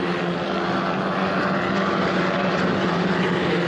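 Formula 4 race cars' turbocharged four-cylinder engines running at speed, several cars at once blending into one steady, even drone.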